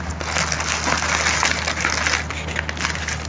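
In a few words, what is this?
plastic bag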